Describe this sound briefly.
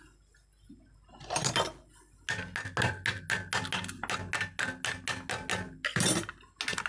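Sharp metallic clinks and ticks as nuts and screws are worked loose by hand from the steel mounting flange of an electric geyser's heating element. They come irregularly.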